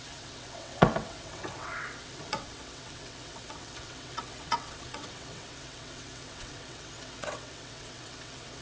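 Cooked white rice being spooned into a pot of frying shrimp and mixed vegetables over a low sizzle, with a few sharp utensil knocks, the loudest about half a second in.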